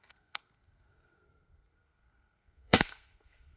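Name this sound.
air rifle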